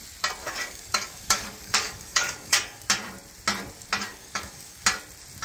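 Metal spatula scraping against a flat-top griddle in short, repeated strokes, about two a second, as it pushes the edges of setting egg into shape, over a steady sizzle of the eggs frying in ghee.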